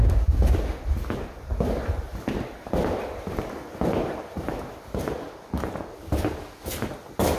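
Footsteps on a ceramic tile floor, faint and even, about two steps a second.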